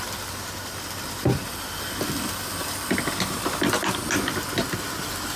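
Small clicks and taps over faint room noise: a single sharp click about one and a half seconds in, then a quick run of light clicks over about a second and a half.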